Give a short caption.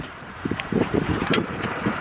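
Metal cooking tongs clinking and knocking against a metal pot on a portable gas stove: a few sharp clinks among softer knocks, over steady wind noise.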